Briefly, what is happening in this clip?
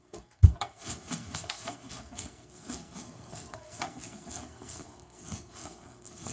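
Paint roller on an extension pole being rolled over a wall with wet paint, making a repeated sticky crackling swish with each stroke.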